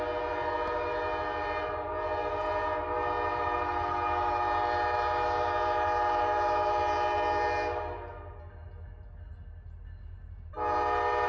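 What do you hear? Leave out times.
Approaching diesel freight locomotive sounding its air horn in a grade-crossing pattern.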